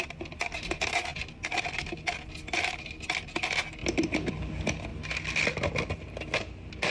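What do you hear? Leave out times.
Ice cubes clattering and clinking into a plastic personal-blender cup over mango pieces.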